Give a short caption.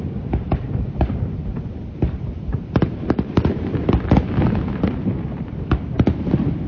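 Fireworks display: aerial shells bursting in frequent, irregular sharp bangs, over a continuous low rumble.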